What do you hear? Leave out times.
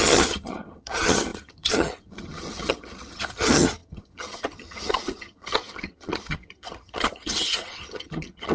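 Close-miked eating sounds of a person chewing spicy seafood: a dense stream of short wet chewing clicks, pausing briefly.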